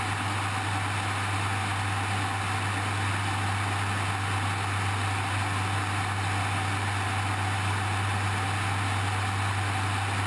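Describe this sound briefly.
Steady drone of an airplane's engine, with wind rushing over a wing-mounted camera: a constant low hum under a broad hiss, unchanging throughout.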